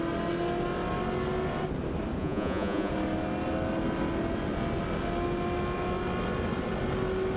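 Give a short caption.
An engine running hard and accelerating.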